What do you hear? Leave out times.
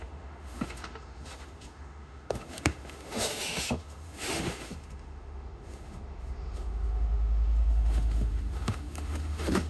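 Unboxing handling noise: paper, cardboard and plastic packaging rustling and crinkling, with scattered sharp clicks.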